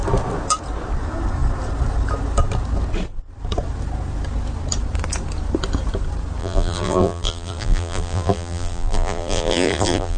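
Metal spoon clinking and scraping against a glass mug as a block of ice is lifted out of dark liquid. Near the end, ice taken from the spoon is bitten into and crunched. A steady low rumble runs underneath.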